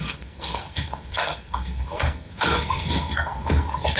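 A handful of faint, irregularly spaced clicks and taps: fingers handling the metal memory cover inside the empty battery bay of a white polycarbonate MacBook.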